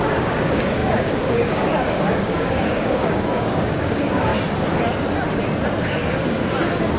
OWI Mall Sound Open Area
The ambient sound of a mall that has an open sky area